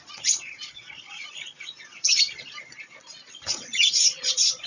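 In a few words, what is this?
budgerigar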